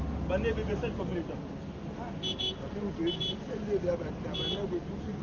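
A man talking over street noise: a low engine hum that dies away about a second in, and three short, high beeps in the middle.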